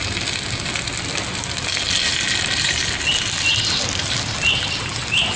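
Patrode dosa (masala-coated colocasia-leaf roll slices) frying in oil on a hot dosa griddle, a steady sizzle. A bird chirps several times from about two and a half seconds in, with a higher whistle near the end.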